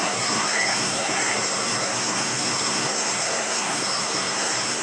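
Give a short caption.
Steady high-pitched insect chorus over a constant background hiss.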